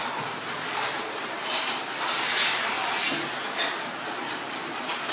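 Small plastic pegs clicking and clattering as they are picked up from a tabletop and set into a plastic peg board, a handful of light clicks spread through the moment.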